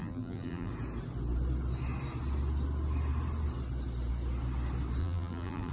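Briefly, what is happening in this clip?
Insects trilling: one steady, unbroken high-pitched tone over a low background rumble.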